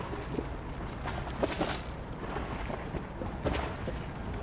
København K, København, Danemark - Bridge
Water near Inderhavnsbroen, Zoom H6